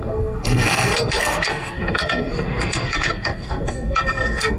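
Spanners working the flange nuts on a water tanker's pump: irregular sharp metal clicks and clinks, several a second, with a brief rasping noise about a second in.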